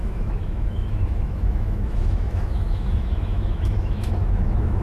Bern, Marzilibahn
Marzilibahn von Bundeshaus ins Marziliquartier an der Aare, Gewichtsseilbahn, Billettbezug am Schalter